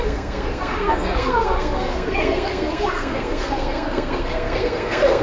Cochin, Santa Cruz Basilica, Silence please